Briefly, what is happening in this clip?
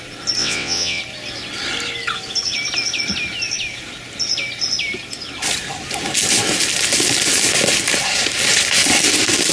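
Small songbirds chirping, with many short chirps that slide down in pitch and some higher trills.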